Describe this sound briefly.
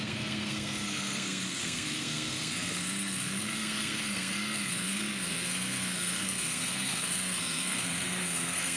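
A John Deere Super Stock pulling tractor's turbocharged engine running under full load while pulling the sled, its low engine note wavering.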